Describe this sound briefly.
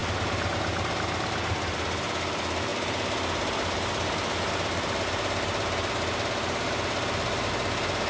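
Yuemei multi-head computerized embroidery machine running in production: a steady, dense mechanical running noise from the many stitching heads.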